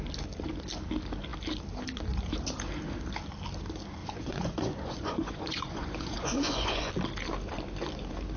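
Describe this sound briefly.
Close-miked eating of mutton curry and rice by hand: chewing, biting and wet mouth sounds.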